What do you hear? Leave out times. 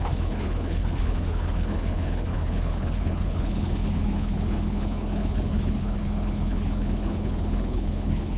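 Multicrop thresher running steadily under load, threshing wet mustard crop: a loud, even machine din over a constant low hum.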